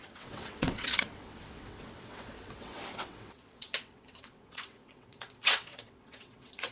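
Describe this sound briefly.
A string of sharp clicks, knocks and plastic crackles from handling a plastic food tub and a glass mixing bowl on a kitchen counter.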